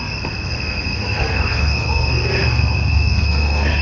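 Crickets chirping steadily in a continuous high trill, with a low rumble underneath that grows a little stronger about halfway through.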